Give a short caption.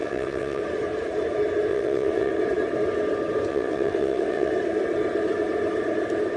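Large-scale garden-railway model freight train rolling past, its locomotives' motors and gearing and the cars' wheels on the track making a steady whir with a mechanical hum.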